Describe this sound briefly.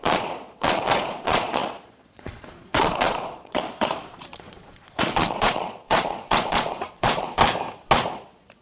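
Open-division 9mm Major race pistol firing a stage string: sharp shots, mostly in quick pairs, in bursts separated by short pauses.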